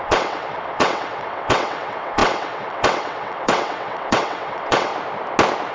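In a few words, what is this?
pistol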